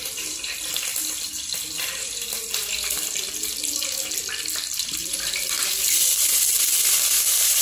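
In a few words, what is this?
frying food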